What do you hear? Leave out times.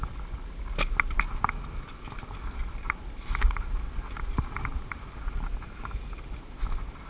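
Irregular knocks, clicks and scrapes of a climber scrambling up rock, boots and gloved hands on stone and gear clinking, over a low rumble of wind and handling on the body-worn camera.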